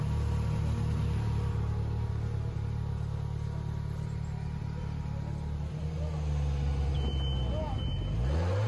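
Motorcycle engine running steadily, then near the end its pitch falls and climbs again as it is revved.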